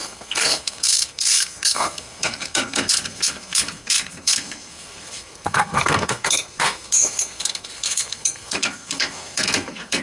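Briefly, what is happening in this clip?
Socket ratchet clicking in quick runs, with metal clinks in between, as the two rear brake caliper bolts are driven in.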